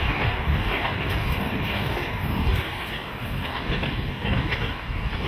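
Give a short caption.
Freight train of oil tank cars running past on the rails, a steady rumble with wheels clacking over rail joints, fading slowly as the train draws away.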